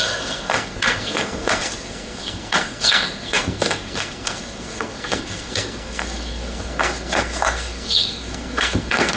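Tarot cards being handled and dealt from the deck onto a wooden table: irregular short snaps, flicks and taps as cards are drawn and set down.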